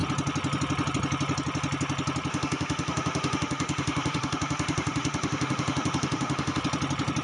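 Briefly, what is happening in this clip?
Small fishing boat's engine running steadily at trolling speed as it pulls a lure, a constant drone with a fast, even firing beat.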